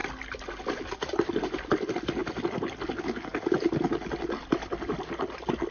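A hand churning soapy water in a plastic wash bucket: fast, irregular splashing and sloshing that whips car shampoo into suds. The splashing stops just before the end.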